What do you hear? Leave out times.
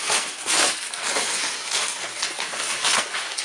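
Used shoes being handled and set down on a pile: irregular rustling and scuffing of fabric, laces and rubber soles, with a few soft knocks.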